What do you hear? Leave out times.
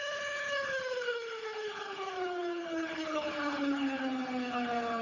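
Federal Signal Model 2 fire-station siren being tested.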